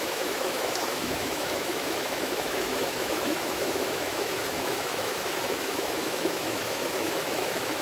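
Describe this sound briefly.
Shallow creek flowing over rocks: a steady, faint rush of water.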